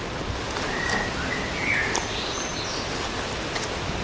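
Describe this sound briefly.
Steady outdoor background hiss.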